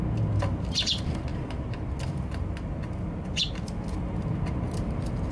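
Eurasian tree sparrows feeding, with two short high chirps about half a second in and near the middle, and scattered light ticks, over a steady low background rumble.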